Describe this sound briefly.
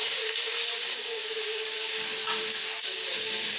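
Chopped onion frying in butter in a nonstick pan, sizzling with a loud hiss and stirred with a wooden spatula that gives small scraping clicks.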